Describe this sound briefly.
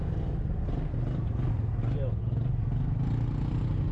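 Motorcycle engine of a sidecar tricycle running steadily under way, a continuous low drone.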